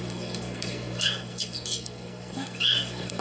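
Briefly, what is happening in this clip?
Pacific parrotlet giving short, high squawks.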